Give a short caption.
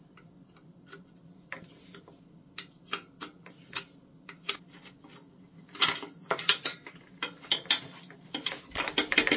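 Wrenches clicking and clinking against the rusty steel parts of an old bicycle as the rear derailleur and crank are unbolted.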